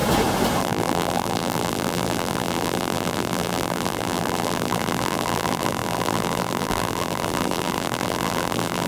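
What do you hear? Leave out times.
Steady low-level running noise of a vehicle.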